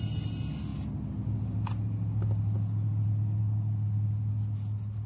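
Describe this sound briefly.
A steady low engine hum, like a motor vehicle idling, holding one pitch throughout.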